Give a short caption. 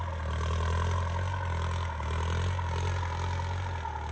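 Kubota M7508 tractor's turbocharged diesel engine working under plowing load.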